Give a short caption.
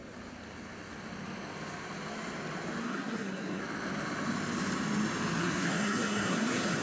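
Fire engine siren: a rising wail held steady.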